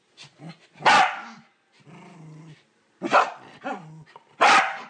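Welsh corgi puppy barking and growling at a toilet brush: a sharp bark about a second in, a low steady growl, then a quick run of four barks in the second half.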